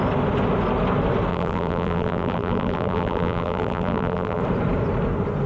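The car ferry Konpira 2's engines and thrusters running steadily as the ship manoeuvres slowly alongside its berth: an even, loud mechanical noise with a faint hum in it.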